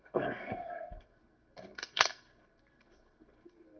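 Small handling noises: a brief rustle, then a few sharp clicks about two seconds in, the loudest two close together.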